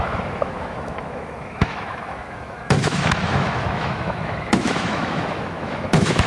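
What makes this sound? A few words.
fireworks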